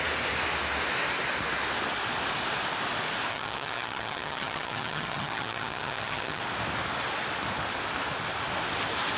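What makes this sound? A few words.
fountain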